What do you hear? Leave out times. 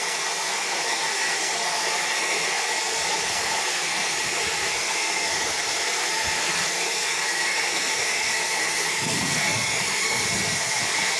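Ivatt 2MT 2-6-0 steam locomotive starting away with its cylinder drain cocks open, hissing steam.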